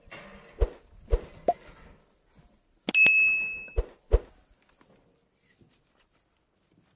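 Metal cookware being handled: several knocks and thumps, and one short ring of struck metal about three seconds in.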